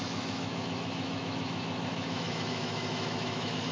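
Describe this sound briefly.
Truck engine running steadily as it drives a self-loading log loader's crane swinging a log.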